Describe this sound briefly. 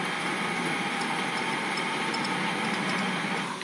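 DC servo motors of a home-built gantry CNC router, run through GeckoDrive G320X servo drives, jogging the axes: a steady quiet whir with a faint whine.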